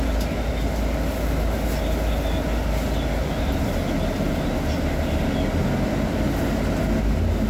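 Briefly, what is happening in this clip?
VolksBus 17.230 OD city bus's diesel engine idling steadily, heard from behind the bus.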